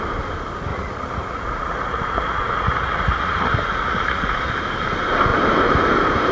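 Small waves breaking and washing up a pebble beach, the surf dipping about half a second in and swelling again toward the end.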